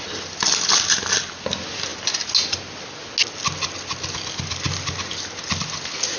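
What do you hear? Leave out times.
Kitchen handling sounds: scattered clicks and knocks of ingredients and utensils against a stainless steel food-chopper bowl.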